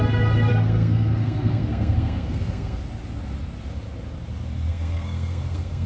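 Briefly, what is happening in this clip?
Steady low mechanical rumble that swells and fades.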